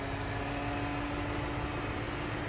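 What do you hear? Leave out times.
Diesel engine of heavy earthmoving machinery running.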